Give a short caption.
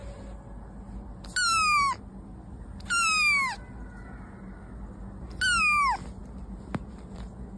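Kittens meowing: two drawn-out meows.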